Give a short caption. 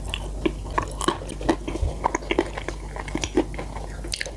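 Close-miked biting and chewing of soft sauce-dipped cookies: wet mouth sounds with many irregular sharp clicks and smacks.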